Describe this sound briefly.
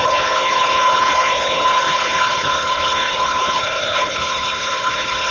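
Wood lathe running with a steady motor whine while a hand-held turning tool cuts a spinning walnut and emerald-green spindle blank, with a continuous hiss of shavings coming off the cut.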